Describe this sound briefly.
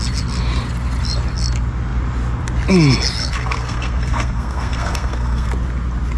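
Insects chirping in short repeated pulses over a steady low hum.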